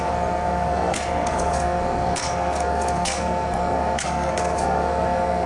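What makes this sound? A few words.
drill rifle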